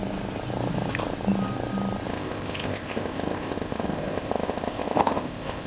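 Domestic cat purring steadily, close to the microphone.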